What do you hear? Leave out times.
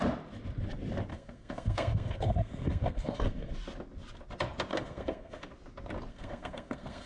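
Screwdriver driving screws into a Honda Gold Wing's plastic lower fairing panels, with many small clicks, taps and knocks as the panels are handled and fitted.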